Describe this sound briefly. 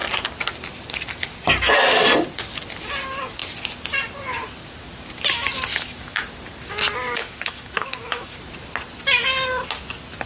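A black-and-white tuxedo cat meowing over and over, begging.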